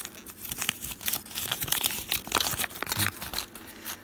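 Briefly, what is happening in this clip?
Thin plastic wrapping and a folded paper insert from a capsule toy crinkling as they are handled and unfolded.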